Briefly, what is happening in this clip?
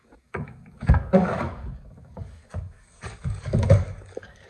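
Cab door of a Chevrolet Silverado pickup being opened and handled: a series of clunks and knocks.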